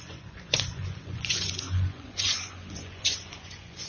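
Footsteps crunching through dry grass and dead leaves, about six steps at an even walking pace.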